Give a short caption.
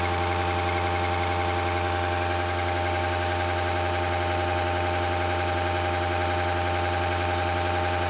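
Bosch H-series inline diesel injection pump running under load on a test bench, a steady machine hum with several whining tones.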